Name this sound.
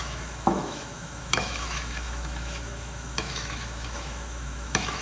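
stirring spoon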